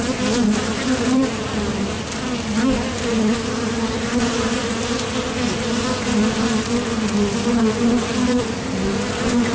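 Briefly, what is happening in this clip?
Many honey bees buzzing in a steady low hum of wingbeats, swelling louder now and then as single bees fly close past the microphone.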